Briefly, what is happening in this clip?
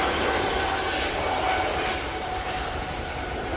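Airbus A220-300's Pratt & Whitney geared turbofan engines at takeoff thrust as it rolls down the runway, lifts off and climbs away.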